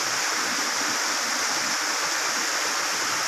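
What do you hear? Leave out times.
Waterfall's falling water rushing steadily, a continuous hiss with no let-up.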